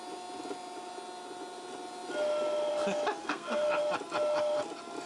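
Battery-powered motor of an Apollo micro miniature train set running with a steady hum. About two seconds in, the set's whistle sounds in three short blasts over a run of mechanical clicking.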